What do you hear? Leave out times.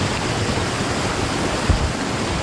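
River rapids rushing around a whitewater kayak, a steady noise of fast water.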